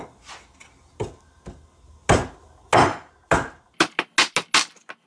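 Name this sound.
hatchet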